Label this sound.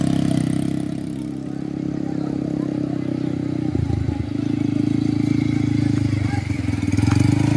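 ATV engine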